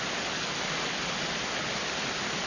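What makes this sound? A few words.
waterfall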